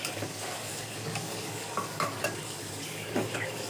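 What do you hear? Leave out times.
A steel ladle stirring beef curry in a pressure cooker pot on the stove, with a soft sizzle of the cooking masala.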